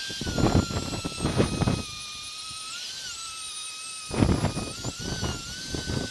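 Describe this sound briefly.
Dremel rotary tool with an abrasive head, faint and whining at high speed against the engine's inlet manifold.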